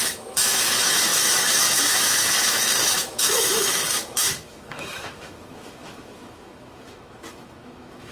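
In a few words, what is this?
welder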